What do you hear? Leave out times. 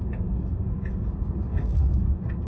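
Tyre and road noise inside a Tesla Model 3's cabin while driving at about 34 mph: a steady low rumble.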